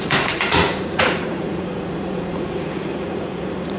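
A handful of quick clicks and knocks in the first second and a half from handling a 1986 General Electric clock/radio/TV while its battery backup is tested, then a faint steady hum.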